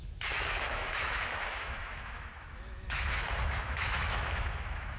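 Four pistol shots in two quick pairs, the shots in each pair less than a second apart and the pairs about two seconds apart. Each shot is followed by a long ringing echo.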